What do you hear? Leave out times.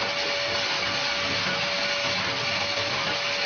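Small motorized rotary slitting machine running with a steady whine while thin sheet metal is fed between its circular cutters and sliced into strips, with a continuous hiss.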